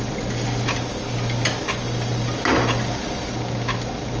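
Silicone spatula stirring thick peanut butter and sugar syrup in a stainless steel saucepan, giving light ticks about once a second as it meets the pot, with one louder knock a little past the middle. A low steady hum runs underneath.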